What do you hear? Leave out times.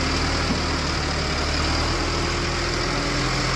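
A loaded truck's engine running under load as the truck crawls slowly over deep ruts, its pitch wavering.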